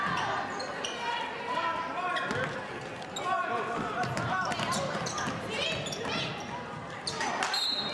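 Basketball dribbled on a hardwood gym floor, with many overlapping crowd voices and shouts echoing in the large gym.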